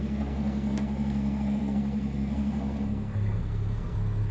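Fishing boat's engine idling, a steady low hum whose tone changes abruptly about three seconds in.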